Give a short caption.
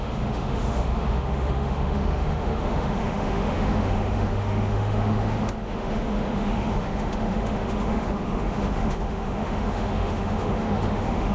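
Car engine and tyre noise on a wet road heard from inside the cabin, a steady hum whose low pitch rises and falls several times as the speed changes.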